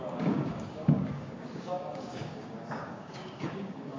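Indistinct voices in a large echoing hall, with a single sharp knock about a second in.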